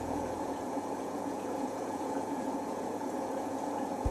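Beko front-loading washing machine on its wash cycle: wet towels sloshing and tumbling in the drum, a steady watery churning. A low hum fades out about half a second in, and a couple of low knocks come near the end.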